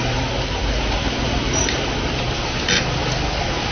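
Spoon and fork clinking and scraping on a ceramic plate, with a sharp clink about two seconds in and a louder one near the end, over a steady low rumble of street traffic.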